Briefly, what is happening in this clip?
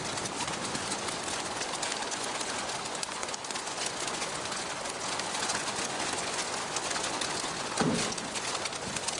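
A transporter load of racing pigeons in their crates: a dense, steady mass of cooing and rustling, with wings clattering as the birds are let out and fly off.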